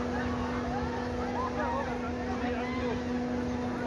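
Funfair din: a steady low machine hum from running ride machinery under a busy babble of many voices and calls.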